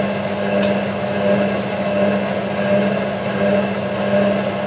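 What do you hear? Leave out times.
Hotpoint 9530 washing machine in its distribution drain: the drain pump hums steadily while the drum turns the wet load.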